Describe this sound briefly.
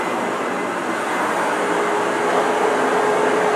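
Hoover WindTunnel vacuum cleaner running steadily.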